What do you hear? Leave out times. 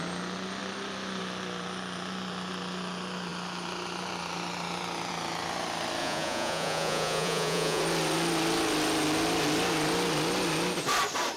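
Pro stock semi truck's turbocharged diesel engine at full throttle pulling a weight sled.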